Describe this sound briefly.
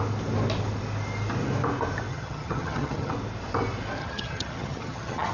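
Wooden spatula stirring and scraping beef and masala in a karahi as it fries in oil during bhunai, with irregular light knocks against the pan.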